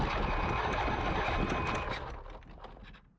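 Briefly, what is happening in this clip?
Traxxas X-Maxx electric RC monster truck driving in bursts on the throttle, heard from on board: brushless motor and drivetrain whine with the studded tires and plow blade crunching over packed snow and ice.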